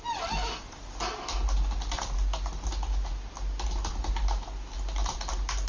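Typing on a computer keyboard: a quick run of keystrokes starting about a second in.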